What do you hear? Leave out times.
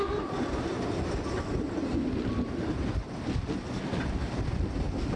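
750 mm narrow-gauge steam train running, heard from the coach: a steady low rumble of wheels on rails.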